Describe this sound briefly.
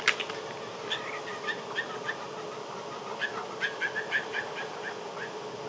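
Short, high chirps from a small bird or critter, in two irregular runs.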